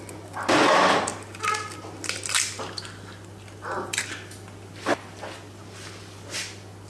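An egg cracked open and dropped into a plastic tub of cold cooked rice, a short noisy crack-and-splat about half a second in, followed by scattered light clicks and taps as the hands keep working over the tub.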